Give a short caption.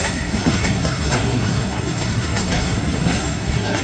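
Open-top gondola freight cars rolling by, a steady rumble with the wheels clicking over the rail joints. A few brief high-pitched squeals cut in.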